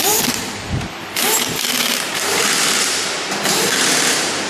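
Pneumatic air wrench running down cylinder-head bolts on a 200cc rickshaw engine: a short burst about a third of half a second in, a second burst around a second in, then a longer run of the tool.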